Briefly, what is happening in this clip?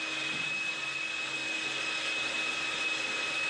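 Cordless drill with a mixing paddle running steadily, stirring thick textured paint in a plastic bucket.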